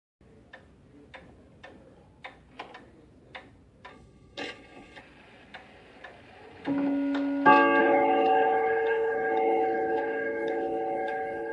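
German Black Forest 8-day spring-driven wall clock ticking, with a sharper click about four and a half seconds in. Its bim-bam chime then strikes two ringing notes about a second apart, the second brighter and louder. The notes ring on slowly fading while the ticking continues.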